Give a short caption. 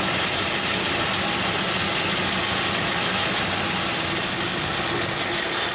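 Metal lathe running, a carbide insert taking a finishing pass on the outside of a cast iron bar: a steady machining noise.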